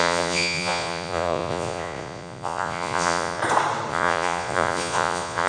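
Table tennis ball clicking sharply off the table and rubber-faced bats, a few light bounces and then strikes as a rally gets under way, with the ring of a large hall.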